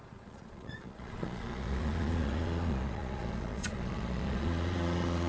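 Car engine running, coming up about a second in and rising and falling in pitch twice. A single sharp click about three and a half seconds in.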